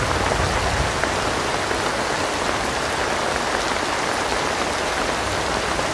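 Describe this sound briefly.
Steady heavy rain falling in a rainstorm.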